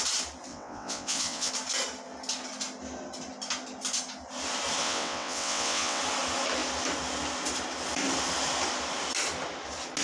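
Aluminium door-frame cover strip knocking and clicking against the frame as it is handled and tapped into place along the head of the frame: a string of irregular sharp knocks, the loudest near the end. A steady rushing noise comes in about halfway through.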